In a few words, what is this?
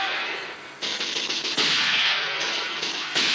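gunfire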